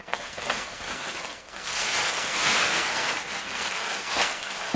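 Plastic packaging bag rustling as it is pulled back off a flat-screen TV, loudest in the middle, with a light knock near the end.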